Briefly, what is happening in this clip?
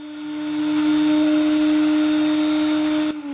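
Hilda rotary tool mounted on a lathe, running while drilling a small hole into a brass flywheel.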